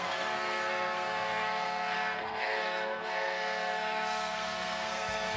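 Arena goal horn blaring: one long, loud blast made of several steady tones sounded together, starting abruptly and held without a break.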